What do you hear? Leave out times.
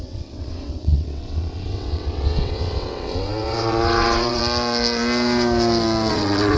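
Radio-controlled aerobatic airplane flying past, its motor and propeller making a steady pitched drone that wavers.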